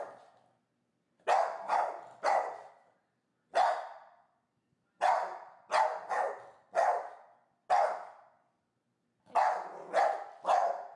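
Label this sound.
dog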